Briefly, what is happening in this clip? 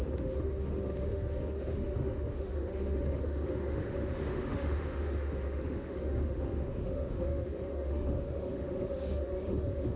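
Steady wind rumble and road noise on a bicycle-mounted action camera while riding, with a low hum whose pitch drifts slowly.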